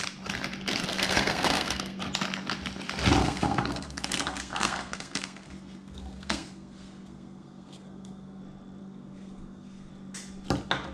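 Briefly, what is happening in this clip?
Plastic snack bag being pulled open and handled, crinkling and crackling in long stretches with two loudest spells.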